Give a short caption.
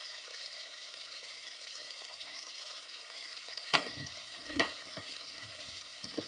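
Chef's knife cutting through raw peeled potatoes and tapping down onto a plastic cutting board.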